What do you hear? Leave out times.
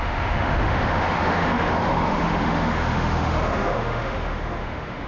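Road traffic passing close by on a two-lane street.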